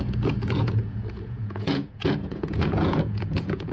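Hard plastic parts of a Jacuzzi J-D300 pool cleaner clicking and knocking against each other as they are handled, with two sharp clacks about two seconds in, over a steady low hum.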